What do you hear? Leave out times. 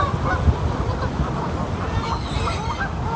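A flock of Canada geese honking, many short overlapping calls throughout.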